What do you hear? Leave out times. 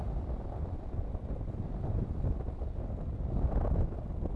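Wind buffeting the microphone of a camera on a mountain bike moving at speed: a loud low rumble that surges in gusts.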